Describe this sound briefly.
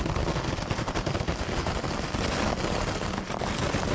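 Land Rover Discovery 4's tyres breaking through and crunching over ice on a frozen road, in a dense run of loud cracks.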